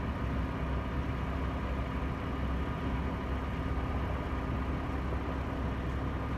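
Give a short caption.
Heavy crane truck's diesel engine idling steadily.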